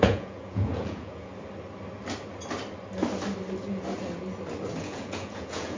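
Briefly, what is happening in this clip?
Kitchen handling noise: scattered knocks and clicks of things being moved about.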